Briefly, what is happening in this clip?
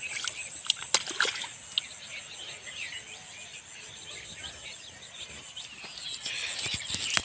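Scattered small splashes and squelches of hands and bare feet in shallow muddy water, over birds chirping and a thin steady high tone.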